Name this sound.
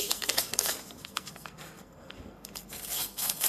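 sachet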